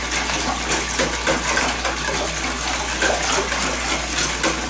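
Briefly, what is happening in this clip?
Wire whisk stirring a salt-and-sugar brine in a plastic tub of water: irregular sloshing and swishing with many light clicks of the whisk against the tub as the salt and sugar are mixed in to dissolve.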